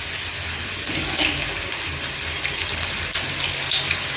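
Spring onion pakoras shallow-frying in hot oil: a faint steady sizzle with scattered crackles and pops as more gram-flour batter is dropped into the pan.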